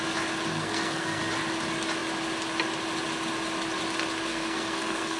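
Ground turkey and plant-based crumbles frying in two skillets on a portable electric double hot plate: a steady sizzle, with a steady low hum underneath.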